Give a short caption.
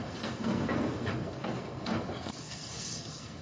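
A run of knocks and clunks from things being handled at a top-loading washing machine.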